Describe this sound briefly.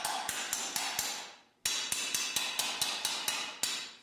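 Rapid hammer blows on a 16-gauge cold-rolled steel fender panel held over a steel dolly, roughing in the fender shape by hand.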